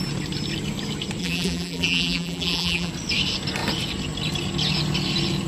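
A bird chirping in a quick series of short high calls, about two a second, starting about one and a half seconds in, over a steady low hum.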